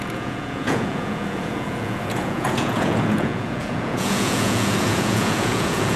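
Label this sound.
subway train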